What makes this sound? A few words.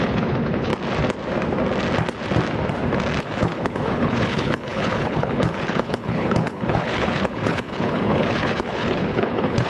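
fireworks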